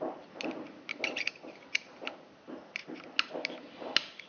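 Small metal clicks and scrapes of a screwdriver tip working around a wrist-pin circlip in its groove in a piston, checking that the clip is fully seated. The clicks come irregularly, a few a second.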